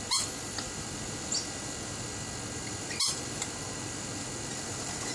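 Rainbow lorikeets giving short, shrill screeches: two loud single calls about three seconds apart, a few softer ones in between, and a quick cluster near the end.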